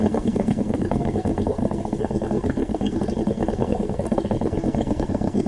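Water bubbling in a bong as smoke is drawn through it: a steady, rapid gurgling.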